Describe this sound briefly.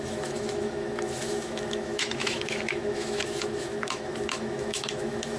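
Plastic back battery cover of a Samsung Galaxy Nexus being pressed onto the phone, its clips snapping in as many small, irregular clicks; the cover is hard to close.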